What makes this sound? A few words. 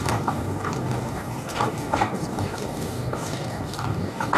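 whisk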